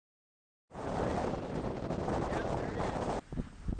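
Strong wind buffeting the microphone, a loud rushing noise that cuts in suddenly about a second in and drops off abruptly shortly before the end, with faint voices under it.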